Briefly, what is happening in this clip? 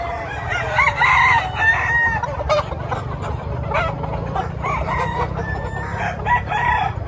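A large flock of chickens clucking and calling continuously, with roosters crowing over it several times.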